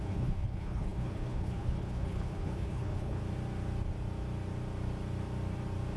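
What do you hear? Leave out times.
An engine running steadily at a constant speed, a continuous even drone.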